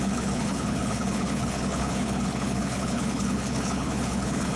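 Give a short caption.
Tractor engine running steadily under load, driving a tractor-mounted rotary ditcher cutting a ditch in a paddy field.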